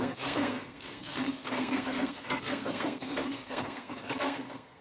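Motion-rig car seat shaking, its mechanism clattering and knocking in quick, irregular bursts over a low hum that cuts in and out, and briefly quieter near the end.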